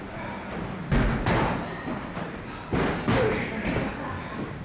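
A series of sharp knocks and thuds, five in all, mostly in quick pairs about a third of a second apart.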